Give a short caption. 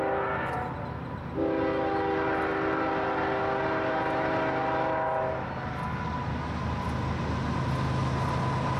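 Diesel locomotive air horn sounding a short blast.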